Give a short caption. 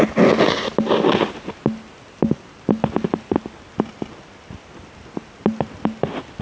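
Handling noise: a string of irregular clicks and taps.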